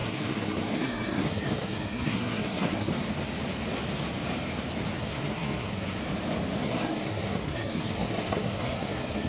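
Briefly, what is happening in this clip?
Freight train cars rolling past close by: a steady noise of steel wheels running on the rails, with clicking as the wheels pass over the rail joints.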